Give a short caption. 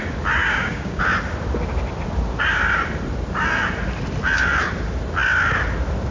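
Crow cawing, faint.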